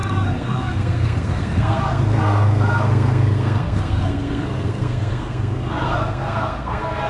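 A motor vehicle passing in the street: a low engine drone that builds about a second in, is loudest in the middle and fades near the end, under people talking.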